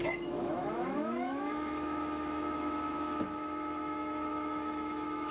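Felder combination machine's circular saw switched on: the motor and blade wind up over about two seconds into a steady high whine. Near the end there is a brief rasp as the blade begins cutting into the applewood log.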